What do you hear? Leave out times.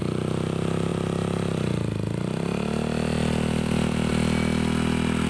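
Yamaha Aerox 155's single-cylinder engine idling through an F2Racing Hexagon long stainless-steel aftermarket exhaust.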